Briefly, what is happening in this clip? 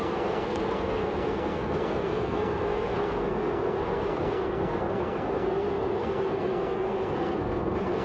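Merida bicycle freewheeling fast down an asphalt road: a steady rush of wind on the microphone with a tyre hum whose pitch slowly sinks.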